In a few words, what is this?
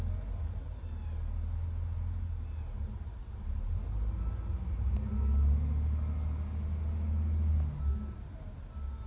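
wheel loader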